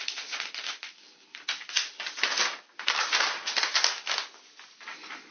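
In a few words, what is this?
plastic film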